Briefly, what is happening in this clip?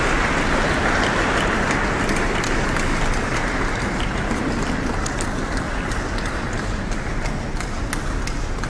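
Audience applauding, a dense patter of many hands clapping.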